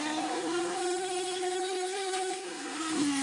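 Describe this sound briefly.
Electric saw starting up and running, its motor pitch sagging several times as it cuts wood.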